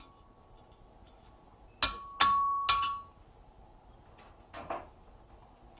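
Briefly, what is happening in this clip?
Blacksmith's hammer striking steel on the anvil: about seven sharp, irregularly spaced blows, several of them ringing on briefly after the strike.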